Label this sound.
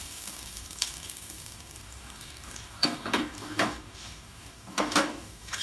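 sizzling oil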